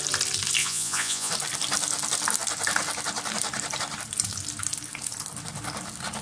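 Hot oil sizzling and crackling steadily around besan-coated potato cutlets shallow-frying in a pan; the cutlets are browned on both sides and ready to come out.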